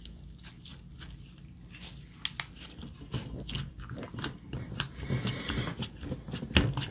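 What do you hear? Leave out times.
Hands squishing and stretching glossy clear slime mixed with crushed eyeshadow and glitter, making a run of small sticky clicks and crackles.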